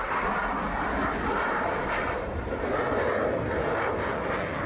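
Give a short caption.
Military jet aircraft flying past.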